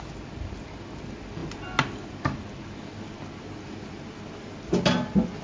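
Pot of curry chicken simmering with a steady low bubbling hiss. A wooden spoon knocks sharply on the pot twice about one and a half seconds in, then clatters briefly about four and a half seconds in.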